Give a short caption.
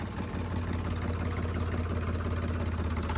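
Ford 3600 tractor's three-cylinder engine running steadily.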